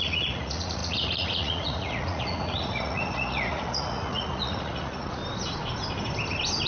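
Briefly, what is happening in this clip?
Perched hummingbird singing.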